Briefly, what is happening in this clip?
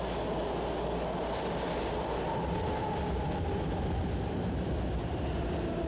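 Washington Metro subway train running, heard from inside the car: a steady, loud rumble of wheels on rail.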